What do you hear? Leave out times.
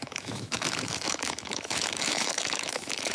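Figure packaging being handled: crinkling and crunching of plastic and cardboard as the figure is taken out.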